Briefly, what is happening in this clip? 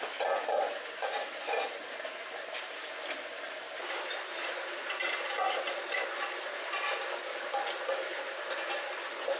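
Scattered clinks and knocks of a small metal pot and camp utensils being handled on rock.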